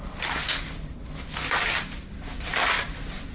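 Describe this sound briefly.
Thin plastic bag rustling and crinkling as it is handled, in about half a dozen short bursts.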